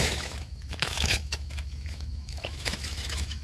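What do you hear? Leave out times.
Dry leaf litter rustling and crackling as hands brush and push aside fallen leaves on the forest floor.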